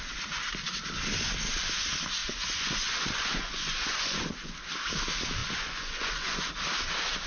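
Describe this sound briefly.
Rustling and crinkling of nylon as down booties are packed into a small stuff sack by hand.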